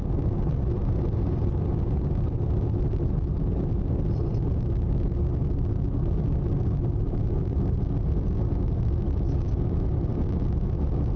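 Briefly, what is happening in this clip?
Steady road and engine noise inside a moving car: a low, even rumble of tyres and engine with a faint hum, unchanging throughout.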